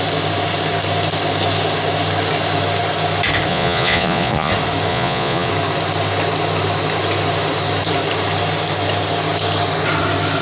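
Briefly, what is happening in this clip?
Onion and gram-flour pakoras sizzling as they deep-fry in hot oil, with scattered clicks and knocks from a utensil against the pan.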